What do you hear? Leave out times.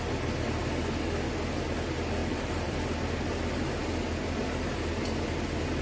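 Steady low hum of a kitchen fan.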